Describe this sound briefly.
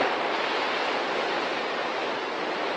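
Ocean surf breaking and washing over a rocky shore: a steady rush of waves.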